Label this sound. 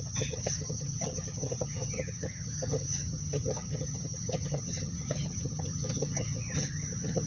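football touches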